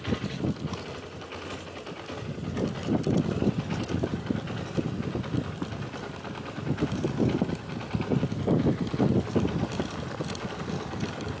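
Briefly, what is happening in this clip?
Motorcycle engine running on a rough dirt-road descent.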